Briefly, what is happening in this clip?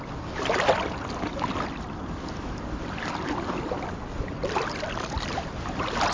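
Running river water with wind buffeting the microphone as a low rumble, and now and then a brief louder rush of water noise.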